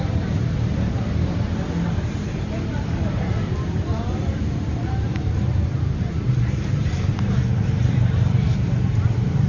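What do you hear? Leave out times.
Outdoor street ambience: a steady low rumble of road traffic, with indistinct voices of people talking in the background.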